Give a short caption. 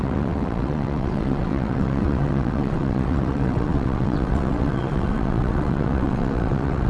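Two coupled Class 172 Turbostar diesel multiple units running into a station, their underfloor diesel engines and wheels making a steady rumble that grows louder as the train approaches.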